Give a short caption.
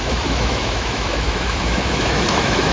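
Small sea waves washing in and out over a shallow sandy beach.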